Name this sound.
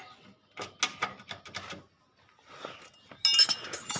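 wrench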